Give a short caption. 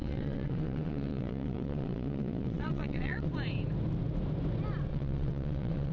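Steady low rumble inside a car as it rolls out of an automatic car wash and onto the lot, with brief children's voices now and then.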